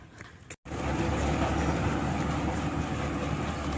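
Loud, steady rumble of heavy dump trucks running on a dirt road, starting suddenly after a short gap a little under a second in.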